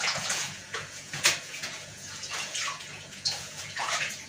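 Water splashing and sloshing in a plastic bowl as thin yufka pastry sheets are dipped, crumpled and lifted out, in irregular wet bursts.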